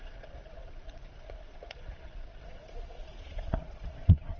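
Muffled underwater sound of sea water moving around a camera just below the surface: a steady low rumble with a faint hum and faint clicks, and one dull thump about four seconds in.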